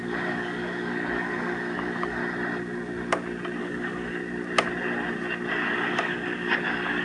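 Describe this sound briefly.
1959 Bulova Model 120 vacuum-tube AM clock radio giving out steady static hiss over a low hum, with a few sharp crackles and no programme audible.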